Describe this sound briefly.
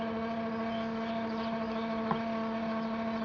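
Astro-Physics Mach2GTO mount's motors slewing at go-to speed: a steady whine with several even overtones and a few faint clicks.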